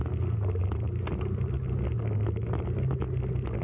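Motorcycle engine running steadily at low speed, heard from the rider's seat, with scattered short knocks through it.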